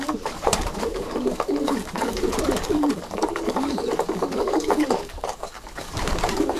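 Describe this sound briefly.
A flock of racing pigeons cooing over one another without pause, with frequent sharp clicks of beaks pecking grain from a feeder.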